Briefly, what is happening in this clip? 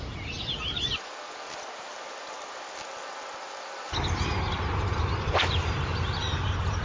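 Outdoor riverside ambience: small birds chirping and singing throughout over a steady low rumble.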